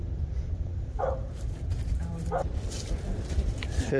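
A fox giving two short, soft calls about a second apart.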